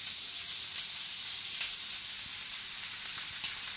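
Raw burger patties sizzling on a hot ridged grill pan, a steady high hiss as the meat starts to sear. A few light clicks sound over it, around when tongs set the second patty down.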